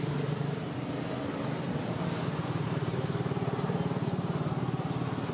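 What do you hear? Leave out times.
Steady low rumble of motor vehicle traffic or an engine running.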